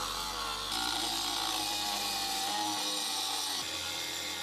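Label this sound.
angle grinder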